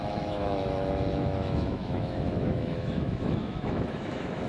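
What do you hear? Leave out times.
Engine and propeller of a large radio-controlled scale Cessna 152 model airplane.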